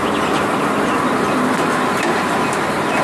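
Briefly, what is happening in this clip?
Scattered light knocks and clicks over a steady hum, from materials being shifted on the bed of a flatbed delivery truck.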